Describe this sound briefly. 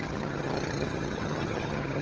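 Snowmobile engine idling steadily.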